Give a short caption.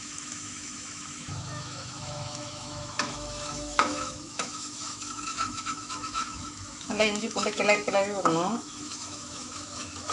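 Onion, tomato and green chilli masala with spice powder sizzling in oil in a nonstick kadai, stirred and scraped with a wooden spatula.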